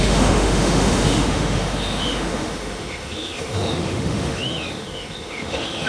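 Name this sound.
wind noise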